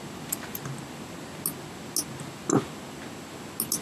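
Sparse clicks of a computer keyboard and mouse while code is edited: about seven short clicks spread irregularly, the loudest near the middle and a quick pair near the end.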